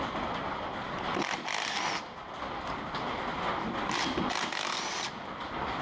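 Cordless impact driver running in two short spells on exhaust manifold nuts, about one and a half seconds in and again about four seconds in, each spell a few quick bursts with a faint motor whine.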